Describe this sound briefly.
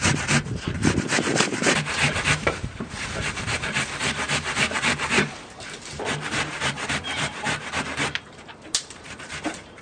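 Whole onion grated on a metal box grater.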